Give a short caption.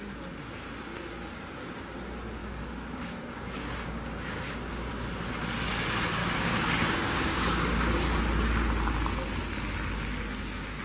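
A car driving past on a slushy, snow-covered street, its engine and the tyre noise on wet snow swelling as it passes, over a steady low rumble of wind on the microphone.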